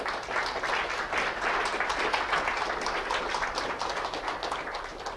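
Audience applauding, a dense patter of many hands clapping that comes in at once, holds, and fades away near the end.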